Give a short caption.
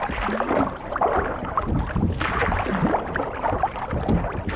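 Rough sea heard from inside a boat's cabin: water sloshing and slapping against the hull in irregular surges over a constant low rumble.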